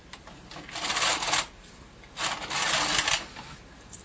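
Bond knitting machine carriage pushed across the needle bed twice, knitting a row each time, with a rattling rasp as it runs over the needles.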